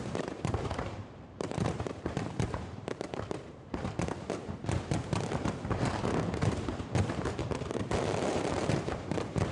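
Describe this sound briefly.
Aerial fireworks display.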